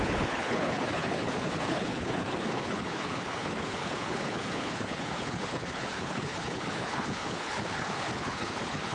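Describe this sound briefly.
Ocean surf breaking on a sandy beach, a steady wash of waves.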